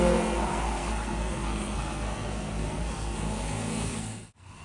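A coach bus's engine running as it drives past and away, with road traffic. The sound cuts off abruptly about four and a half seconds in, leaving quieter traffic noise.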